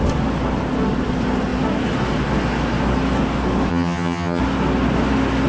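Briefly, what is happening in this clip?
Steady low engine and road rumble of a car driving slowly along a street, heard from inside the vehicle.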